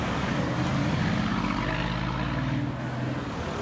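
Mercedes-Benz G-Class 4x4²'s V8 engine running as the truck drives slowly past, a steady low drone that is loudest as it goes by and drops away about three seconds in as it pulls off down the road.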